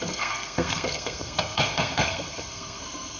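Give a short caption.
Wooden ladle stirring thick cooking dal in a clay pot, with irregular knocks and scrapes of the ladle against the pot's sides and bottom.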